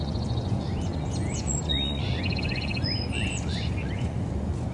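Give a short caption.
Outdoor evening ambience: a steady low rumble.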